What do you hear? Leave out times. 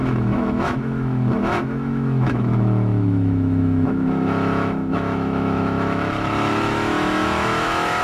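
Aston Martin Vantage GT4's V8 engine heard from inside the cabin, accelerating hard with its pitch climbing and dropping at several upshifts.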